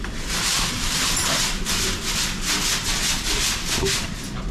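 Long-handled broom swished in repeated strokes against a wall and ledge, about three strokes a second, dusting them down. It cuts off suddenly near the end.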